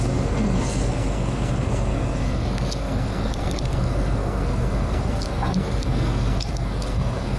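Steady low hum and hiss of room noise, with a few faint, light clicks scattered through it.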